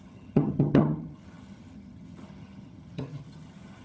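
A handheld water-quality probe being set down on a tabletop: two sharp knocks about half a second apart, then a lighter knock near the end.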